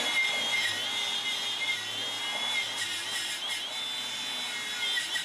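DeWalt cordless angle grinder with a paint-stripping disc running against a rusty steel wheel rim: a steady high whine over a grinding hiss, its pitch wavering slightly as the disc is worked over the metal.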